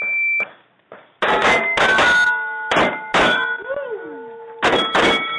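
A shot timer beeps once, then a Kimber 1911 pistol fires about six shots at steel targets, the plates clanging and ringing on after the hits.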